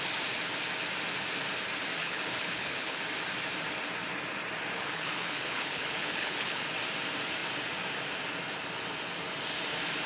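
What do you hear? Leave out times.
Vacuum cleaner with a bristle nozzle running steadily on carpet.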